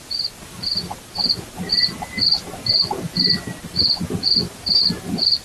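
An insect chirping faintly and evenly, about two short high chirps a second.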